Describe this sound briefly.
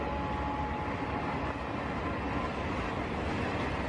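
Passenger train passing at speed with a steady, loud rolling rush from its wheels and coaches.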